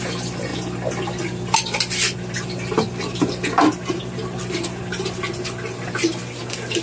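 Water bubbling and trickling from a submersible aquarium pump running in a tank, over a steady electric hum, with scattered light clicks and knocks of glass panels being handled; the sharpest knock comes about three and a half seconds in.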